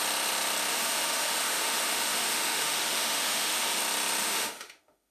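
Consew 206 RB-1 walking-foot industrial sewing machine, driven by a servo motor set to 2,000 stitches per minute, running at full speed and stitching through a sheet of paper with a steady, fast mechanical whirr. It winds down and stops a little after four seconds in.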